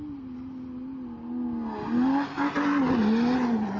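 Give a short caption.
A vehicle engine running at high, steady revs, its pitch wavering up and down.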